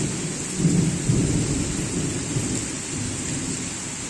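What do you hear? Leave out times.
Heavy monsoon rain falling steadily, with deep thunder rolling almost throughout.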